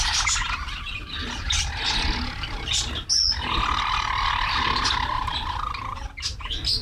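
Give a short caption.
A flock of white Java sparrows chirping busily and continuously, many short high chirps overlapping.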